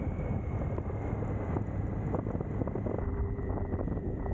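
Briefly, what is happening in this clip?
BMW K1600 GTL motorcycle's inline-six engine running steadily at cruise, with heavy wind noise on the microphone.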